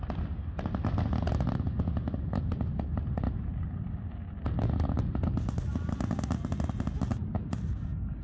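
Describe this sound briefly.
Aerial fireworks display with many shells bursting in quick succession: deep booming bursts under dense, rapid crackling pops.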